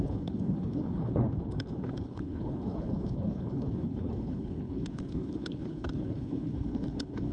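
Raindrops striking the action camera's housing in sharp separate ticks, more of them in the second half, over a steady low rumble of wind on the microphone and bicycle tyres rolling through water on a wet road.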